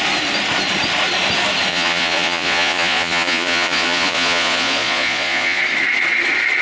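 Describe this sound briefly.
Model trains running on the layout's track: a steady mechanical running noise of wheels and motors.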